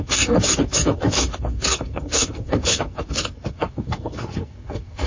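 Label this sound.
ratchet wrench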